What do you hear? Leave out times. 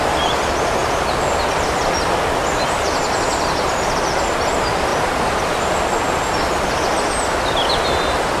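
Steady rush of flowing river water.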